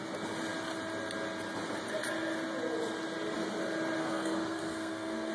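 A steady hum with two faint clicks, about one and a half and two and a half seconds in, as a thin metal pick pries at the plastic battery cover of a Mini Cooper key fob.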